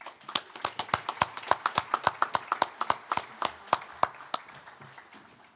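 A small group of people clapping, the separate hand claps plainly distinct at several a second, dying away over the last couple of seconds.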